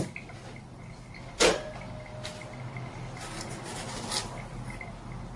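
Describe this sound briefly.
Sharp clinks and knocks of seasoning containers and utensils against a stainless steel mixing bowl as seasonings are added, about six strikes spread out, one with a brief metallic ring. A low steady hum sits underneath.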